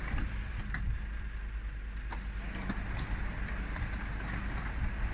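Paving machinery's engine running steadily with a low hum, with a few short clicks and scrapes over it.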